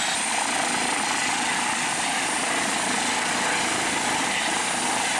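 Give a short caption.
Eurocopter EC135 T2 twin-turbine helicopter at take-off power, lifting off and climbing away.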